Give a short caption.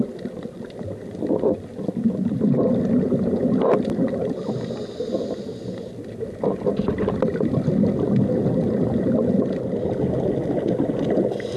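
Scuba diver breathing through a regulator, heard underwater.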